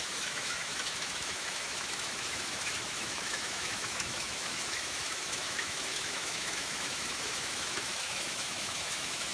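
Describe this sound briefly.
Hail and heavy rain pelting a wet paved street, a steady dense hiss peppered with small ticks of hailstones.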